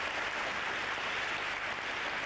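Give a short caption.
Audience of seated martial arts students applauding in a large hall.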